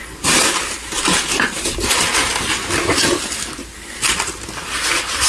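Foam packing peanuts rustling in a cardboard box as a hand digs through them and lifts an object out, in a string of uneven rustles with a few light clicks and knocks.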